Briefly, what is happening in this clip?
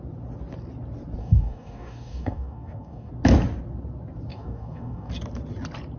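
Partly filled plastic water bottle tossed in bottle flips and hitting a hardwood floor.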